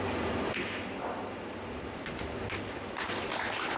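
Snooker shot: the cue tip strikes the cue ball with a sharp click about a second in, followed by a few hard clicks of the balls striking as the green is potted, then a quick run of light clicks near the end.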